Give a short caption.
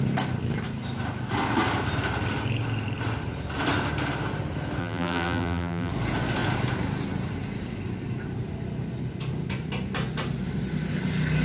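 Steel roll-up shutter door being pushed up by hand, its slats clanking and rattling as it rolls up.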